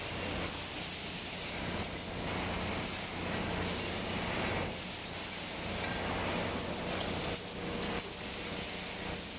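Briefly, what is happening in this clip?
Running timber cross-cut production line: conveyors and machinery making a steady hum.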